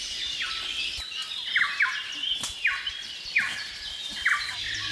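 Small birds calling in New Zealand bush: short, falling chirps repeated about once a second over a faint background hiss. A low steady hum comes in near the end.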